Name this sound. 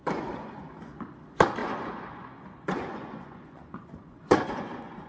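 tennis ball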